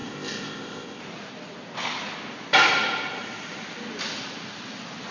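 Sharp cracks of a hockey puck and sticks striking in an ice arena, three in all, the middle one the loudest and ringing briefly, each echoing in the hall over a steady background hum of the rink.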